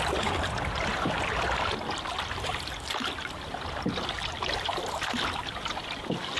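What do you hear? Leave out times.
Water splashing and lapping around a wooden canoe as it is paddled, with a few sharp knocks now and then.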